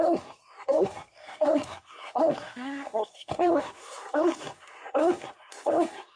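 A coon-hunting hound barking at a den tree in a steady run of short barks, a little more than one a second. This is tree barking, the sign that the dog has treed a raccoon he takes to be in the hollow.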